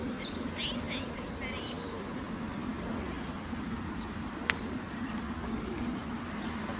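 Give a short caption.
Small birds chirping in short bursts over a steady low outdoor rumble.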